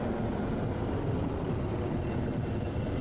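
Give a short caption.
Several HAL Dhruv twin-turboshaft helicopters flying a display overhead: a steady, dense rotor and turbine noise, with voices underneath.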